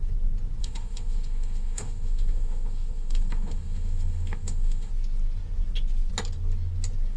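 Irregular small clicks and taps of a sail drive's plastic-capped oil dipstick being worked into its tube by hand, over a steady low hum.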